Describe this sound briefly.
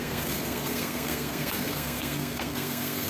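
A person chewing food, with a few short, faint mouth clicks spaced irregularly, over a steady low hum.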